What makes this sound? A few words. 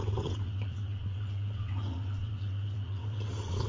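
sipping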